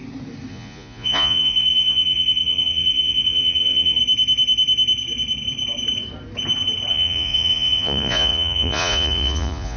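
Skyjack SJIII 4626 scissor lift's descent alarm: a high, rapidly pulsing beep that sounds while the platform is lowered, with a short break partway through. Two clunks come near the end as the platform comes down to its stowed position.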